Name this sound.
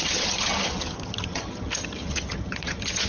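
plastic packaging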